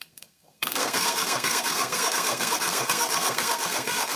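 Reliant Fox four-cylinder engine turned over on its starter motor for a compression test, cranking steadily without firing. It starts about a second in and cuts off sharply near the end. The gauge shows no compression at all on this cylinder.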